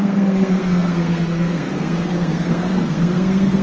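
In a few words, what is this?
boat motor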